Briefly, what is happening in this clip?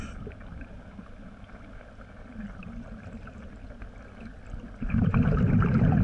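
Scuba diver breathing through a regulator underwater.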